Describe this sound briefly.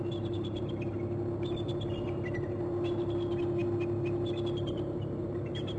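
Bald eagle giving its high, thin chattering call in repeated bursts of quick notes that fall slightly in pitch, as it lands on a branch. A steady hum runs underneath.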